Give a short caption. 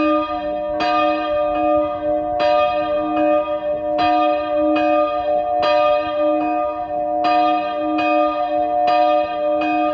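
Two swinging church bells, tuned E-flat and F and rung by hand, ringing for the Rosary.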